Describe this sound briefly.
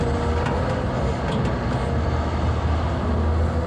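CAT 320D excavator's six-cylinder diesel engine and hydraulics running steadily with a low hum as it empties its bucket of sand into a dump truck and swings back.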